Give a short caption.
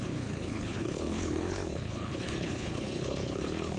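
Racing vehicle's engine running hard, its pitch rising and falling continually as it revs up and eases off.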